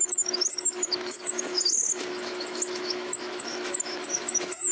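Small clicks and rattles of a string of lights' wire being fed into a glass bottle, with quick high chirping squeaks throughout and a steady low hum underneath.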